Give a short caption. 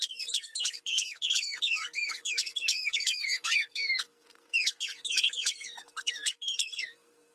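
Siberian husky making rapid, high-pitched squeaks and chirps in bursts, with short pauses between runs.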